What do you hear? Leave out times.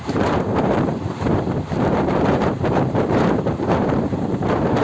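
Steady rush of wind and rolling noise from a moving diesel-hauled passenger train, heard from an open coach doorway with wind buffeting the microphone.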